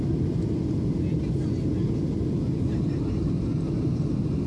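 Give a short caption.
Boeing 737 cabin noise in flight: jet engines and rushing airflow heard inside the passenger cabin as a steady low rumble with a hiss above it.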